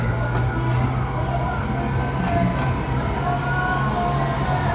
Rue Alsace Corre, Cilaos, Réunion - 20200313 210126 hystérie électorale CILAOS
hystérie électorale CILAOS ÎLE DE LA RÉUNION, enregistrée au smartphone.